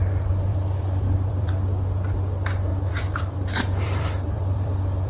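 Steady low hum, with a few faint scattered clicks and scrapes from eating frozen yogurt with a toothpick out of a plastic cup.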